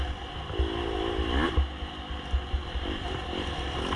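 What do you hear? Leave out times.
Dirt bike engine being ridden hard, its pitch rising and falling as the throttle opens and closes.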